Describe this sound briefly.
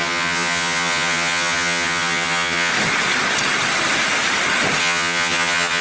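Steady hiss of rain on a moving car and its tyres on a wet, hail-covered road, heard from inside the car.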